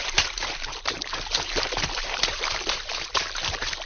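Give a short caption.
Water splashing.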